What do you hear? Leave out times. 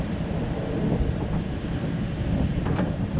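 2014 Takeuchi TB1140 excavator's engine running under load as the boom, arm and bucket are worked. Wind buffets the microphone, and a few short knocks come through.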